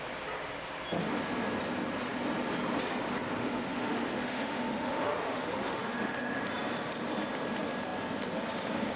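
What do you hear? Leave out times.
Horizontal pillow-pack flow-wrap packing machine running: a steady mechanical clatter from its pusher conveyor and sealing rollers, with a faint steady whine.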